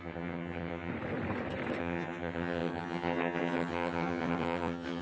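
Hardtail mountain bike rattling down a rough dirt trail: tyres rumbling over the ground with frame and chain clattering, and wind on the microphone. The clatter is heaviest about three to four seconds in.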